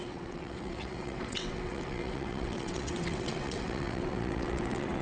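Close-up eating sounds of crispy fried chicken being chewed and pulled apart, with a few sharp crackles of the crisp skin, one near the start and another about one and a half seconds in.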